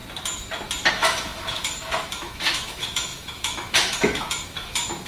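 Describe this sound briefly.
Hydraulic hoist being pumped to lift an engine out on chains.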